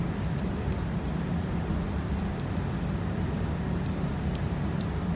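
A fine-tooth comb scraping across a flaky scalp at the roots of short hair, lifting loose flakes: irregular faint scratchy ticks over a steady low hum.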